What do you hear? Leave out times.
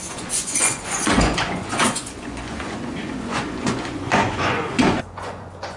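An interior door being handled: a string of clicks, knocks and rattles from its knob and lock.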